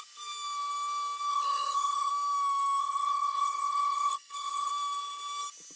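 Dremel rotary tool running at high speed with a fine boring bit, cutting an outline groove into an axe handle: a steady high-pitched whine that sags slightly in pitch midway. The whine cuts out briefly a few times and stops near the end.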